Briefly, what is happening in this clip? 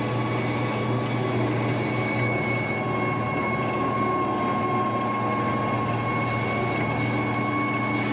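International Harvester 3588 2+2 tractor's turbocharged six-cylinder diesel running steadily under load while pulling a 25-foot disc through corn stubble, with a steady high whine over the engine drone.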